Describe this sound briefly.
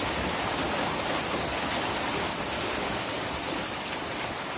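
Heavy hailstorm.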